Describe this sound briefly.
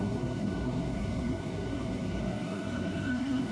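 CNC router spindle spinning up.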